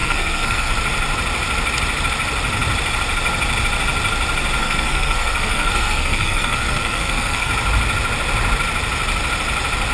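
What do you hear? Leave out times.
Motorcycle engine idling, a steady low rumble, while stopped at a junction amid light city traffic.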